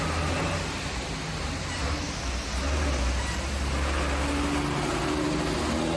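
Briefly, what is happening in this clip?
Steady city road traffic on a wet avenue: a low engine rumble with the hiss of tyres on the wet road, and cars passing.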